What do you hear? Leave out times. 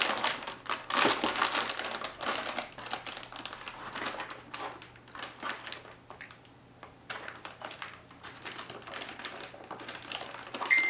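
Plastic anti-static shielding bag around a motherboard crinkling and rustling as it is handled and pulled from its box.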